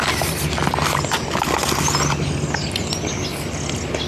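Foil MRE ration pouch crinkling and a plastic spoon clicking against it as the pouch is handled, busiest in the first two seconds and sparser after, over a steady low hum.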